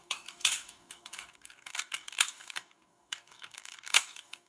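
Clear plastic toy packaging clicking and crinkling in the hands as a plastic twist tie is untwisted to free an action figure. It makes a run of irregular sharp clicks, the loudest about a second, two and three and a half seconds in.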